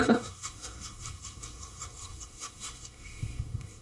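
A blending brush rubbing ink onto cardstock petals with faint, quick, regular brushing strokes, about four a second. The strokes fade out in the last second.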